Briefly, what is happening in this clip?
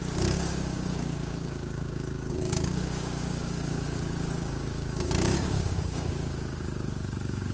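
Honda GX140 four-stroke single-cylinder engine on a snowblower being pull-started by its recoil cord.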